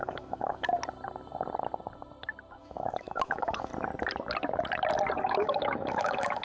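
Underwater water noise heard through a camera housing: irregular gurgling and crackling as the diver swims up toward the surface, with one sharp click about halfway through. It grows busier in the second half and stops abruptly near the end.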